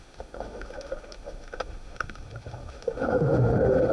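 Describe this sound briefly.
Underwater ambience picked up by a camera moving over a reef: a steady low wash with scattered clicks and crackles.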